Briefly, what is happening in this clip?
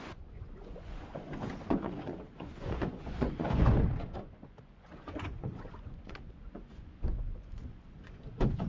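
A small waterfall rushing steadily over rock ledges.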